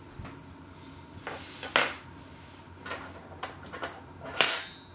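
Metal knife and fork clinking and tapping against a ceramic plate in a string of short sharp clicks. The two loudest come about two seconds in and near the end.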